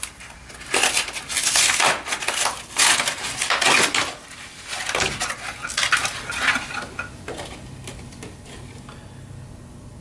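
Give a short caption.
A small cardboard box being opened by hand.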